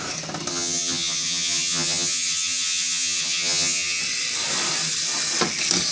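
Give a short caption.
Small electric motor of a battery-powered toy train running with a steady high whir and the rattle of its plastic gears.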